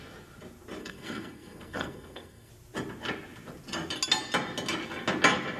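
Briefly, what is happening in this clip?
Hand ratchet clicking in quick bursts as it works nuts on a pickup's rear leaf-spring hardware.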